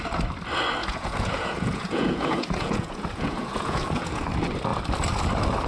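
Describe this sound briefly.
Mountain bike riding down a rough dirt trail: the tyres crunch over dirt and rocks, and the bike rattles and knocks steadily over the bumps.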